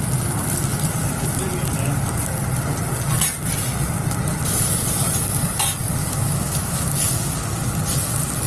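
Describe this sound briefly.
Prawns and vegetables sizzling on a teppanyaki steel griddle while a metal knife and fork scrape and tap on the plate, with three sharp clicks of the knife on the steel, the last as the prawns are chopped. A steady low hum runs underneath.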